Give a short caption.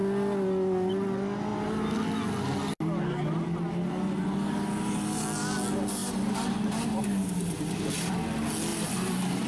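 Several autocross cars' engines racing together on a dirt track, revving up and down as the pack passes, with overlapping engine notes rising and falling.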